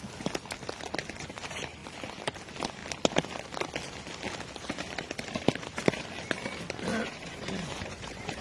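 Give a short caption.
Raindrops striking an umbrella canopy overhead: many irregular sharp taps over a steady hiss of rain.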